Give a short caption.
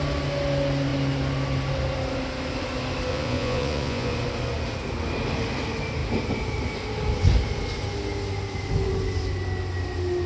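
Seibu 2000-series electric train running on the Shinjuku Line, with a steady rumble and a whine that falls slowly in pitch throughout as the train slows.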